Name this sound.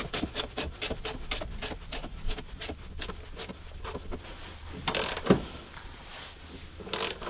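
ratchet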